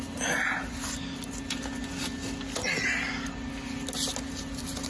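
A steady low machine hum in the garage, with a few brief rustles and scrapes and one sharp click a little under three seconds in, as parts under the car are handled.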